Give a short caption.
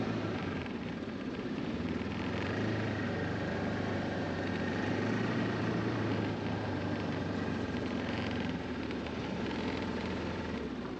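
Ski-Doo Tundra 600 ACE LT snowmobile's three-cylinder four-stroke engine running steadily at low speed while under way.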